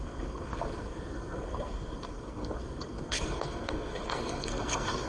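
Hooked creek chub splashing at the surface of a slow creek while being reeled in, a low water sound of splashing and trickling. About three seconds in come two sharp taps a quarter second apart from a finger knocking the camera.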